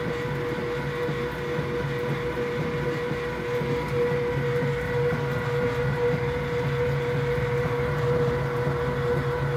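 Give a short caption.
Kenmore top-loading washing machine running with a steady hum and a constant whining tone over a low rumble. It is the abnormal noise that the owner blames on the 15-year-old machine being worn out.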